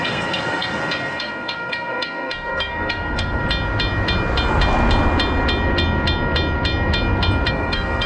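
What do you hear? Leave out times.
A railroad crossing warning bell rings steadily in a quick, even rhythm. Under it runs a low rumble, and a few whooshes of passing traffic and a train rise and fall.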